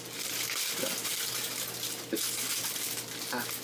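A small clear plastic baggie crinkling as it is handled, in irregular rustles, loudest about a second in and again a little past two seconds in.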